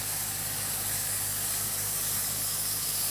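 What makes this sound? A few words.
sawmill engine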